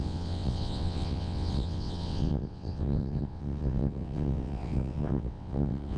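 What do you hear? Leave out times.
Go-kart driven at speed, heard from on board: its motor running steadily under the rush of air and tyre noise.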